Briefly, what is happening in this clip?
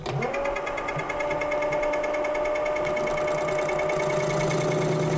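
Mini lathe running with a steady motor whine as it turns a metal ring in a three-jaw chuck, the cutter taking a parallel cut along the ring's outside edge.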